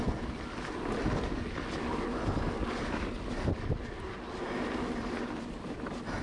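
Mountain bike rolling down a dirt singletrack: steady tyre rumble on the dirt with wind buffeting the microphone, and a few knocks from the bike over bumps, two close together about three and a half seconds in.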